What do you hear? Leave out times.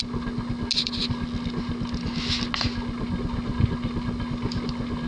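Hunter Embassy ceiling fan's 172x12 motor running on medium speed: a steady hum.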